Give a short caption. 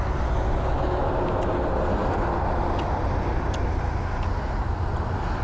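Steady low rumble of wind buffeting the microphone outdoors, with a faint hum of background noise and a few small clicks.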